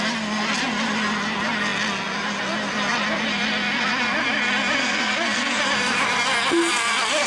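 Several small RC racing boat engines buzzing at high revs, their pitch wavering as the boats run the course. A short beep comes about six and a half seconds in.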